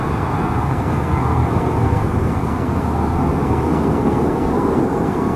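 C-130 Hercules's four turboprop engines running steadily as the aircraft flies low past and towards the listener, an even drone with a low hum.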